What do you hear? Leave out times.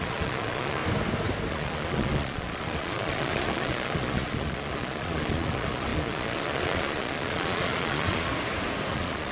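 Waves and strong wind rushing around a sailboat under way in rough seas, with wind buffeting the microphone: a loud, continuous rush that swells and eases slightly.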